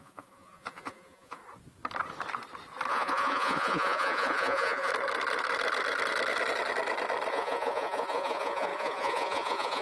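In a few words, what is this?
bicycle engine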